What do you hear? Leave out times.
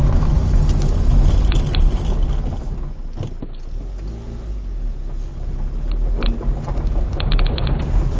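Stock 2012 Mazda 3 driving fast on gravel, heard from inside the cabin: steady engine and tyre rumble with many sharp clicks and rattles from the loose gravel.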